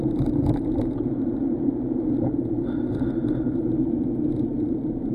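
Steady low drone of engine and road noise inside a moving car's cabin.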